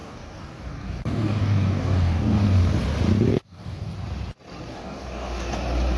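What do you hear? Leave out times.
Truck engines running as trucks drive past, heard in short clips that change abruptly.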